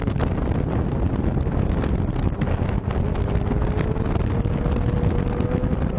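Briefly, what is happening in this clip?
Yamaha R6 sport bike's inline-four engine running hard on track, heard through heavy wind rush on an onboard camera's microphone. The engine note climbs slowly several times as the bike accelerates.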